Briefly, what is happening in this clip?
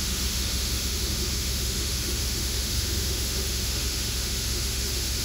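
Steady, unchanging low hum with a hiss above it, the sound of a machine running, with no break or change in pitch.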